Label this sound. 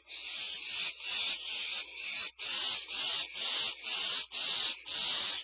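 barn owl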